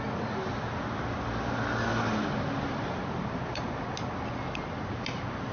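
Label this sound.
ambient noise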